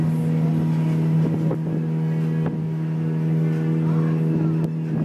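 A passenger launch's engine running at a steady cruising speed, heard from aboard: a constant low drone that holds one pitch.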